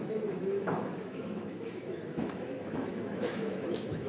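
Indistinct murmur of several voices in a large hall, with a few faint knocks.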